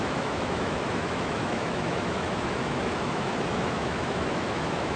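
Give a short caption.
Small river waterfall: water pouring over a rocky ledge and rushing over stones, a steady, unbroken rush of white noise.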